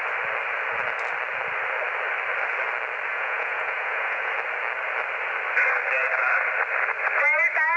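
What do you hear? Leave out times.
HF amateur transceiver receiving lower sideband on 7.085 MHz in the 40-metre band: steady, narrow-band static hiss.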